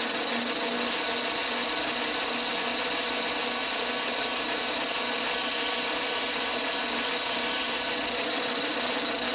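Mini lathe running steadily with a steady high whine, its spindle turning a brass tube while a boring bar takes a pass through the bore.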